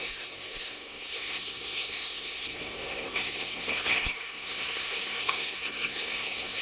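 Dried peas, tomato and green chillies sizzling in hot oil in a steel kadhai, stirred with a flat metal spatula that scrapes the pan and knocks against it a couple of times.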